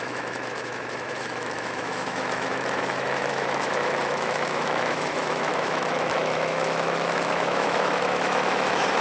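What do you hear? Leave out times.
Motorcycle engine running on the road, its pitch rising and falling as the revs change through the bends.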